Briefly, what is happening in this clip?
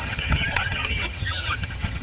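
Close grappling heard through a body-worn camera: handling rumble and scuffing, with several sharp knocks as bodies and gear hit the camera.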